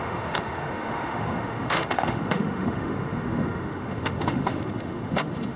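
A few short clicks and light taps, the sharpest about one and a half seconds in, from rubber weatherstrip tape being handled and pressed onto a skylight's metal flashing. Steady outdoor background noise runs underneath.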